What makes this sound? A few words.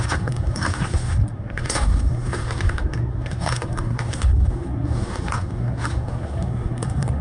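footsteps on leaves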